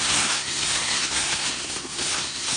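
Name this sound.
bubble wrap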